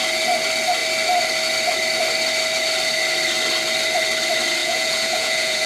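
Benchtop bandsaw running steadily with a constant tone, its blade cutting an oval drawer out of a thick laminated block of walnut and plywood.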